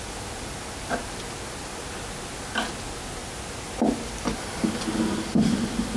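Small metal clicks and knocks from hand-adjusting the slide of an AOCKE AX16RE magnetic drill: its gib set screws and lock nuts being set. A couple of isolated clicks, then a quicker run of knocks from about three and a half seconds in, some with a short metallic ring, the loudest near the end.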